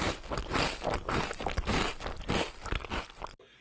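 Crunching noise, like a bite into crunchy cereal, running as a dense irregular crackle and cutting off suddenly about three and a half seconds in.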